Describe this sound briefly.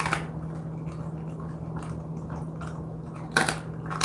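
A Jindo dog chewing and crunching a dried chicken foot: quiet gnawing.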